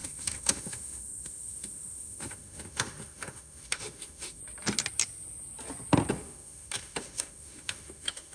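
Irregular clicks and knocks of pliers and a rubber coolant hose being worked against metal engine parts at the throttle body, with a heavier knock a little past the middle. Under it runs a steady high-pitched insect buzz.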